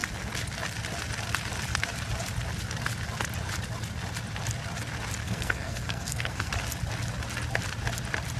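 Dog sulky rolling along a dirt road behind a trotting Great Dane: a steady low rumble from the wheels with scattered light ticks of grit and harness.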